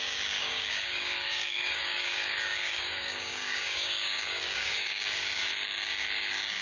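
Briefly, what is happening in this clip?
Electric pet hair clippers running steadily as they shave a Persian cat's matted coat down close to the skin.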